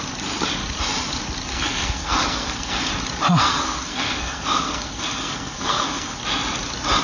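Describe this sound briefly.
A cyclist breathing hard while riding: several short, forceful exhalations spaced irregularly.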